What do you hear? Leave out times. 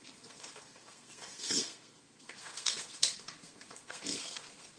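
A dog nosing and licking at a hard plastic treat-puzzle feeder, making irregular clicks and knocks as the plastic parts shift and rattle.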